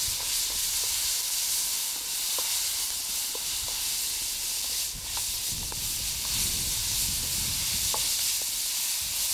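Sliced bell peppers and onions sizzling in a wok over a campfire as a splash of red wine vinegar cooks off: a steady hiss, with a metal spatula scraping and tapping the pan now and then as the vegetables are stirred.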